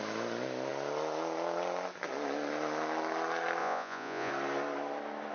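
Mitsubishi Lancer Evolution rally car's turbocharged four-cylinder engine accelerating hard away from a hairpin. The engine note climbs in each gear, with two quick upshifts about one and a half and three and a half seconds in, and is steadier after the second one.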